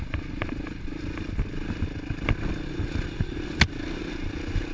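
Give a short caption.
Off-road dirt bike engine running under constantly changing throttle as it climbs and bumps over a rocky trail, with frequent knocks and clatter from the bike hitting rocks and roots.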